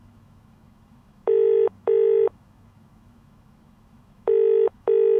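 Telephone ringing tone in the caller's earpiece, the British double-ring 'brr-brr' cadence: two pairs of short steady rings, about three seconds apart, as the call waits to be answered.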